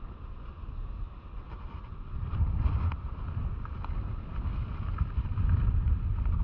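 Wind buffeting the microphone in a low, gusty rumble that grows stronger about two and a half seconds in, over the hiss of surf washing up the beach.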